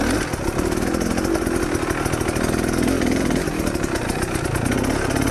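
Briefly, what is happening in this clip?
Dirt bike engine running hard on a rough trail, its revs rising and falling constantly with the throttle.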